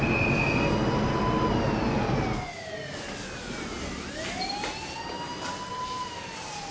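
Emergency vehicle siren wailing in two slow rise-and-fall sweeps, over a low rumble that cuts off abruptly about two and a half seconds in.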